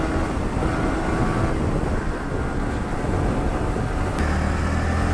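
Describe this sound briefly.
Sport motorcycle engine running while riding at speed, with wind noise on the bike-mounted camera's microphone.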